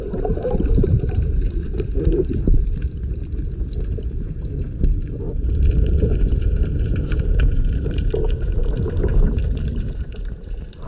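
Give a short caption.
Muffled underwater sound picked up by a camera in the sea: a low rumble with irregular knocks and clicks.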